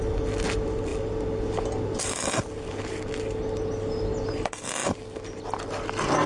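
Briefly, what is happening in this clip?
Stick (arc) welding on thin 2.2 mm square steel tubing.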